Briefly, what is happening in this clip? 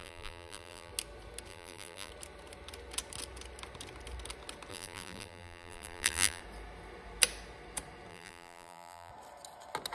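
Small scattered clicks and metal taps of a screwdriver and fingers working at a motorcycle's ignition switch and wiring.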